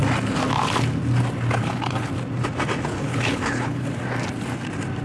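Hands crushing a dry, crumbly sand-and-dirt chunk: gritty crunching with many small crackles as the grains break off and fall into a basin. A steady low hum runs underneath.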